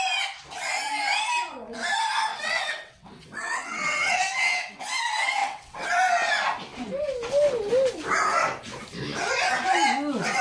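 A farm animal squealing loudly over and over, in high-pitched cries of about a second each with short gaps between them.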